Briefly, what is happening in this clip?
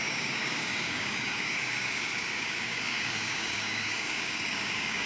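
Boeing 737-300's CFM56 turbofan engines running at ground idle.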